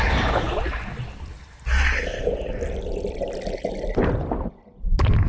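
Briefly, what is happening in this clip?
Sound-design effects of a phone case being crushed and hitting concrete: two sudden heavy hits early, each fading off with a low rumble.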